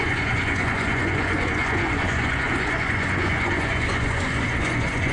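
Steady background hum and hiss with a faint constant high whine, unchanging throughout.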